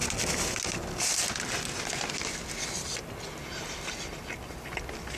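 Someone biting into a bakery pie held in a paper bag, with flaky pastry crunching and the paper crinkling for the first second and a half, then quiet chewing with small clicks.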